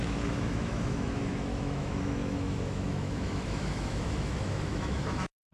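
Steady road traffic heard from a moving bicycle: a nearby vehicle's engine drones low under a constant rush of traffic and road noise. The sound drops out for a moment at an edit near the end.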